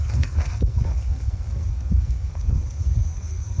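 Footsteps through dry grass and brush, with scattered soft knocks, over a steady low rumble on the microphone.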